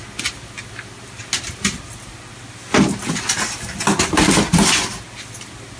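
A cardboard box being shoved, knocked and scraped across a tile floor by a dog nosing into it. Light taps and clicks come first, then a louder spell of scraping and thumping in the second half.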